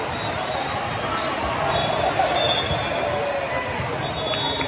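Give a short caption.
Sports-hall ambience at a volleyball match: balls being hit and bouncing on the courts, short high squeaks scattered throughout, and a steady murmur of voices from players and spectators, echoing in the large hall.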